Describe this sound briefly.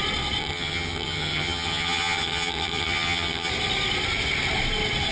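Fire engine's engine and built-in fire pump running steadily, with a faint whine that drifts slightly up and down in pitch.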